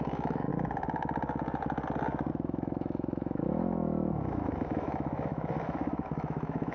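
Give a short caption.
Enduro motorcycle engine running at low revs.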